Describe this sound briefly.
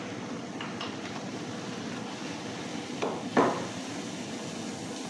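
Kitchenware clatter: a spatula tapping and scraping a glass bowl as lentils are tipped into a frying pan.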